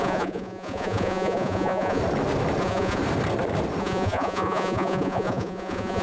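Bowling alley din: heavy bowling balls rolling down wooden lanes with a continuous rumble, mixed with the clatter of pins, dipping briefly about half a second in.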